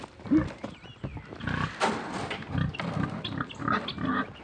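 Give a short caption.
Pigs grunting irregularly as they feed and root about.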